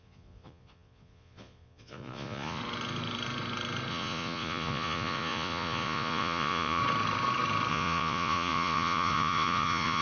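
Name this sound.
food processor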